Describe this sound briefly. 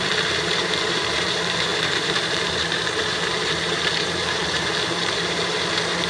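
Magic Bullet personal blender running steadily, its motor whirring as it blends a creamy drink mix in the pressed-down cup.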